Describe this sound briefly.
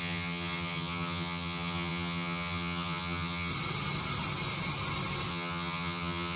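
Large vertical band sawmill, its electric motor and belt-driven blade running steadily as the blade cuts lengthwise through a babool log on the carriage: an unbroken hiss over a low hum.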